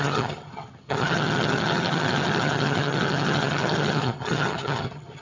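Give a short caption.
A Brother FS60X computerised sewing machine stitching through thick denim, running in stop-start spells.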